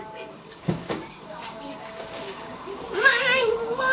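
A single soft knock about a second in, then a child's high voice giving a drawn-out, wavering vocal sound near the end.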